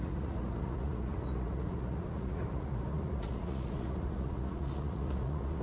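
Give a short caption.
JR East E233-series Chuo Line Rapid electric train running, heard from inside the car.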